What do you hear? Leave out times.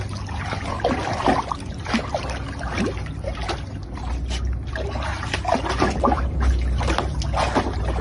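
Golden retriever moving about in a shallow pool of water, sloshing and splashing irregularly.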